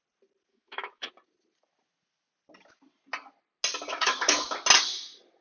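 A red plastic zero-clearance table insert being lifted out of a Shopsmith Mark V saw table: a few light clicks, then about a second and a half of plastic clattering and rattling against the metal table near the end.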